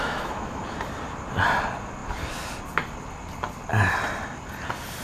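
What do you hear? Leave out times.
A person breathing heavily.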